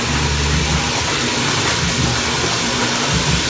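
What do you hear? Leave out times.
Onion and bell pepper seasoning blend, from frozen, sizzling steadily as it sautés in a stainless steel pot.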